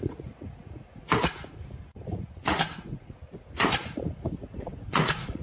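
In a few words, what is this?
nail gun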